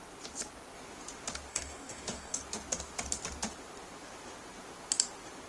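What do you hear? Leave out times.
Computer keyboard typing.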